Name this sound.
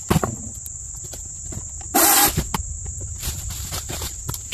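insects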